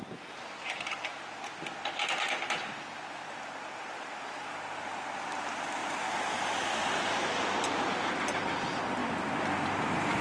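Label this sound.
excavator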